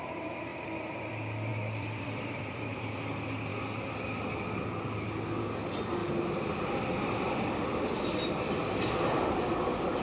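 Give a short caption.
SkyTrain train running through the station, its linear-induction-motor drive whining in several steady tones over the rail rumble.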